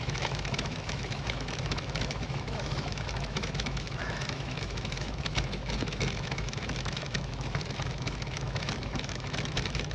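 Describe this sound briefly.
Road bike clattering over cobblestones: a dense, unbroken rattle of many small jolts with a low rumble underneath.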